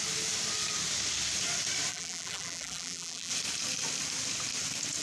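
Gram-flour (besan) pakoras deep-frying in hot oil in a steel pan: a steady sizzle, with small crackles from about three seconds in.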